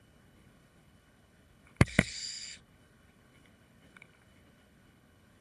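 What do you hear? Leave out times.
Little owl chicks close to the microphone.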